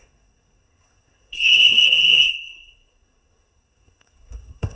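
A referee's whistle blown once, a single loud blast of about a second, signalling the penalty kick to be taken. A few knocks and voices come near the end.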